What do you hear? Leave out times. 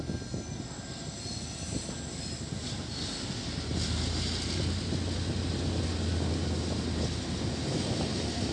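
Diesel-electric freight locomotives approaching and passing close by, their engine throb growing steadily louder.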